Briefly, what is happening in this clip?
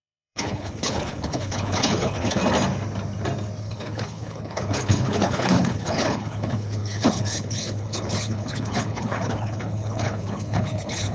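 Tracked hydraulic excavator's diesel engine running steadily, with repeated knocks and clanks as it works the soil.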